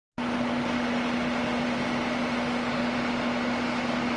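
Fire truck's diesel engine running steadily at the fire scene, a loud constant drone with one steady low hum through it. It cuts in suddenly shortly after the start.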